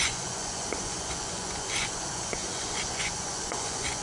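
Freshly sharpened carving axe paring thin cuts off a wooden block to test the edge: faint scraping with a few small sharp ticks, the loudest near the end.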